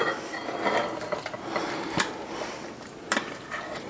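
Utensil scraping a mixing bowl as a cauliflower, cheddar and bacon mixture is poured and scooped into a casserole dish, with a few short sharp knocks of utensil on dish.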